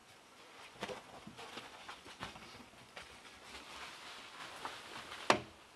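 Scattered light knocks and scuffs of wood as ash cordwood floor rounds are handled, with one sharper knock near the end.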